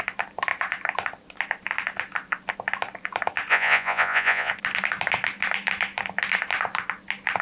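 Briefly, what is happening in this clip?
Fast, continuous typing on the LEOBOG Hi75, an aluminium-cased 75% mechanical keyboard with linear switches: many closely spaced keystroke clacks, broken by a few short pauses.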